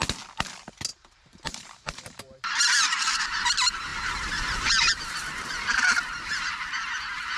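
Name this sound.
shotgun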